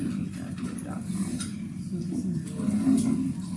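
Indistinct, low murmuring voices in a room, with no clear words.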